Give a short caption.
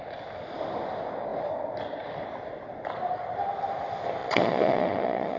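Hockey skates scraping on rink ice, with a few sharp stick-and-puck clacks.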